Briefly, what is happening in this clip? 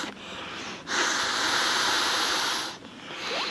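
A person blowing breaths into the open valve of a self-inflating sleeping pad. Long rushes of air come with short pauses to breathe in between.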